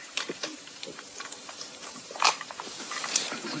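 A man gulping down a drink from a glass: a few soft swallowing and gulping sounds scattered across a quiet stretch.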